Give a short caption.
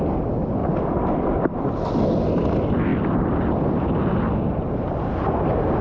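Strong wind buffeting the microphone in a steady low rumble, with ocean surf beneath it.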